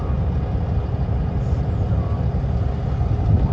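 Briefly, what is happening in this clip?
Diesel engine of a Scania crane truck running steadily, a low rumble, powering the hydraulics of its Fassi knuckle-boom crane.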